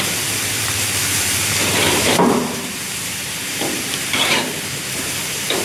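Pork loin and steaks sizzling steadily on a gas grill on high heat. A metal spatula scrapes across the grates several times as the pork pieces are flipped.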